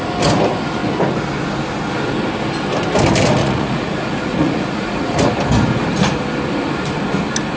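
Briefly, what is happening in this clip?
Press brake cycling: the ram lowers the punch onto a metal plate and lifts it again, with repeated clunks and knocks over a steady machine hum.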